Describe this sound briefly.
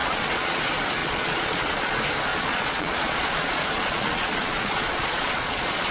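Heavy rain falling steadily.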